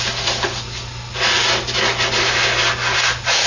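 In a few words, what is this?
cardboard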